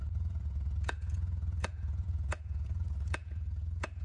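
An axe chopping a chaga conk off a birch trunk: five sharp strikes, roughly one every three-quarters of a second, over a loud steady low rumble.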